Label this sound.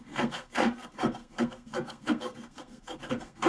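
scratch stylus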